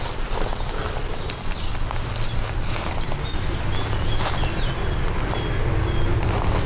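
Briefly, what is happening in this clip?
Footsteps and small irregular clicks on a woodland path, with faint bird chirps in the background.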